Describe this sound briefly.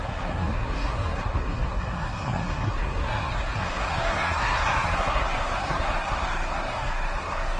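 Wind rushing over a hood-mounted camera's microphone, with engine and tyre rumble from a car on the road.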